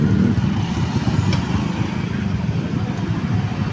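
Motorcycle and car engines running, a steady low rumble of traffic with no single vehicle standing out.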